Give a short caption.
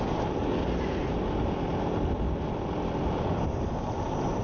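Motorcycle riding along at road speed: wind rushing over the bike-mounted microphone with the engine running underneath, its pitch sliding up and down with the throttle.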